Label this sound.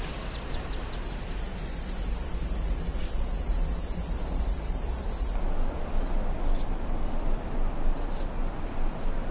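birds and insects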